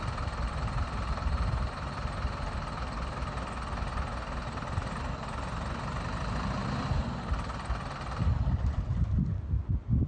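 Diesel engine of an Optare single-deck bus idling steadily; the engine note cuts off about eight and a half seconds in, leaving gusts of wind on the microphone.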